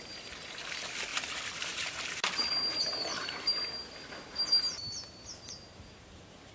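Water from a garden hose running and splashing, louder from about two seconds in as it fills a pot, and dying away about four and a half seconds in. Birds call over it with short, high repeated whistles and quick falling chirps.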